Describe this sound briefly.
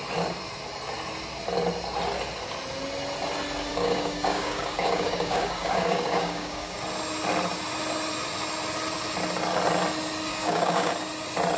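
Electric hand mixer running steadily, its wire beaters whipping chilled cream in a glass bowl, with frequent short knocks. The cream is being beaten toward whipped cream.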